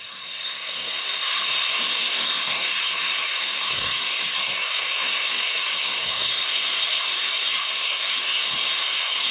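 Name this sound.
torch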